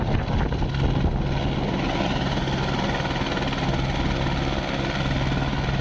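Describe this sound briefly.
Helicopter flying in, setting down on a helipad and running on the ground with its rotors turning: a steady, loud engine-and-rotor sound.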